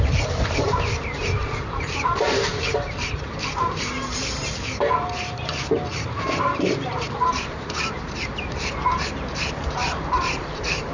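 A julienne peeler's metal teeth scraping down a raw carrot in quick, repeated strokes, shredding it into strips.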